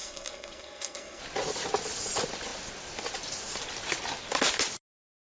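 Bare feet moving on dry leaf litter: soft rustles and scattered clicks, then a sharp double click near the end, after which the sound cuts off abruptly.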